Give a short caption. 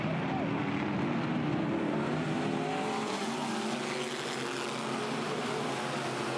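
A pack of dirt-track stock cars racing around a clay oval, many engines running at once at different pitches, rising and falling as the drivers get on and off the throttle.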